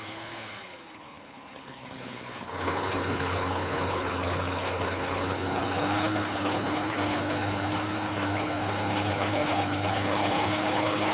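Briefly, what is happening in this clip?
Petrol engine of a handheld 6-inch earth auger running, the auger boring into soil.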